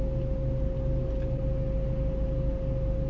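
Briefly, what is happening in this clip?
A steady, unwavering pure tone held at one pitch, over the low hum of a car idling in a traffic jam.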